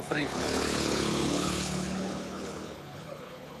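A motor vehicle engine passing by, swelling about half a second in and fading away over the next few seconds.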